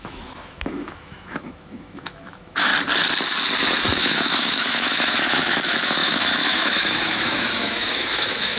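Small motor of a plush toy mouse whirring as the toy scoots across a wooden floor. It starts suddenly about two and a half seconds in and slowly fades toward the end, with a few light clicks before it.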